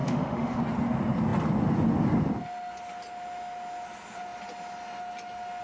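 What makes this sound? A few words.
hydraulic press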